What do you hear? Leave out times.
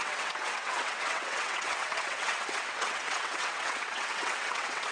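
Audience applauding steadily: a sustained round of clapping.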